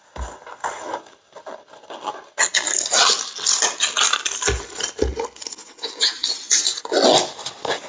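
A small cardboard box having the packing tape along its seam sliced with a small blade, then being opened: scratchy cutting and scraping with crackly clicks from about two and a half seconds in. A few dull knocks of the box on the table are mixed in.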